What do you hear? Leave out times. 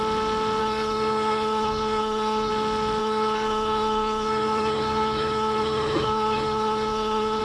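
Electric motor and propeller of an F-27 RC flying wing in flight, recorded by its onboard FPV camera.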